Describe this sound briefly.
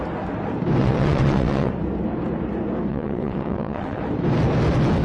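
Explosions on a hillside.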